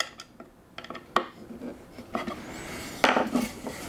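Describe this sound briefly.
Small metallic clicks of a hand driver turning the metal grub screw in a Festool Domino connector set in wooden boards.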